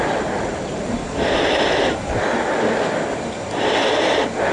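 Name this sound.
breathing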